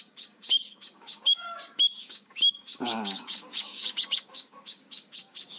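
Young munia chirping in quick, high notes, with a few sharper whistle-like calls and a short lower call about three seconds in: the begging calls of a hand-fed bird as it is called to the hand for syringe feeding.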